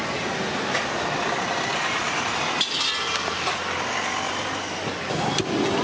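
Steady roadside street noise with traffic running, broken by a few sharp clicks and knocks.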